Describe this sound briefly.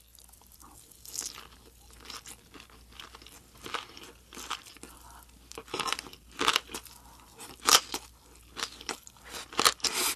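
Close-miked eating sounds.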